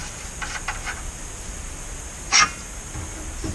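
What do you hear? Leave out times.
Hand tools and steel suspension parts knocking together.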